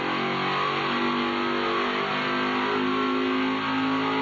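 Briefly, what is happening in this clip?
GM Performance Parts CT525 circle-track crate V8, based on the Corvette LS3, running flat out under load on an engine dyno during a power pull. Its note climbs steadily in pitch as it revs from about 4,200 to about 7,000 rpm.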